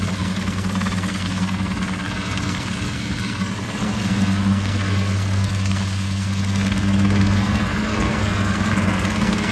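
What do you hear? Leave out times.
Kompress two-seat tandem ultralight helicopter hovering and flying low, its engine and rotor making a steady drone that swells a little now and then as it manoeuvres.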